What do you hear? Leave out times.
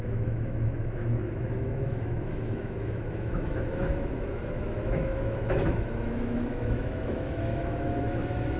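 Tobu 10030 series electric train running.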